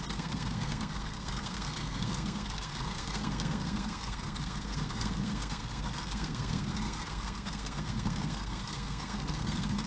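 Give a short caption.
Heavy rain beating on a car's roof and windscreen, heard from inside the moving car over the low rumble of the engine and tyres on the wet road.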